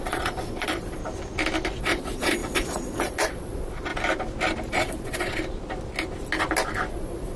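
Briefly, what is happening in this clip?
Scissors snipping through folded canvas interfacing: a run of faint cuts at an uneven pace, a few of them louder.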